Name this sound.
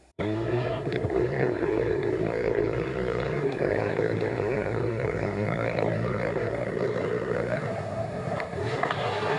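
SUV engine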